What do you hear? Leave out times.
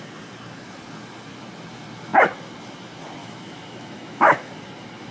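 English springer spaniel barking.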